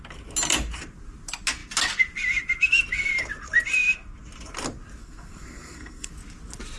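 Small metal tools clicking and clinking as they are handled at a pegboard, with a few sharp clicks. About two seconds in, a man whistles a few wavering notes for about two seconds.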